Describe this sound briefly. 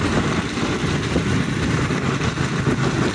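A vehicle moving along a rain-wet road: steady engine and tyre noise.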